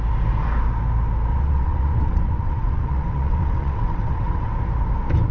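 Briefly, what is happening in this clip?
Steady low rumble of a car on the move.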